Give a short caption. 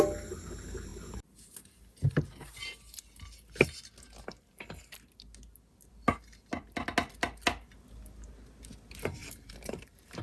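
Cutlery and dishes clinking.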